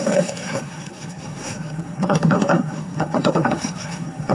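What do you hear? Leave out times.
Hand tools working on metal fasteners under a car around the gearbox and driveshaft: irregular clicks, clinks and knocks.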